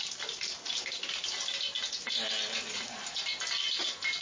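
Hot olive oil sizzling and crackling steadily in a wok around a whole fried grouper as tongs turn and lift the fish.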